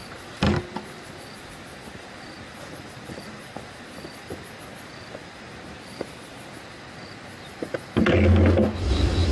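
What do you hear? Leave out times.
Hollow knocks and clatters of bamboo poles being handled and dropped onto a pile.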